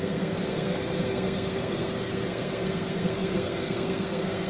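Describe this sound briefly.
Daewoo Puma 12L-B CNC lathe running under power: a steady machine hum with a constant mid-pitched tone and a faint high whine.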